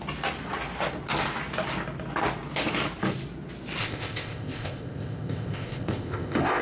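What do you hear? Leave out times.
Scattered knocks, clicks and rustles of a steel PC case being handled and turned over.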